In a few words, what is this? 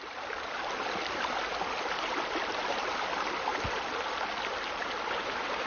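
running water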